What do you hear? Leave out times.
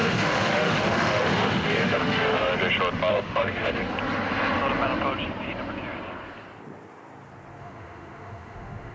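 Boeing 787 Dreamliner turbofan engines at takeoff power as the jet lifts off and climbs away.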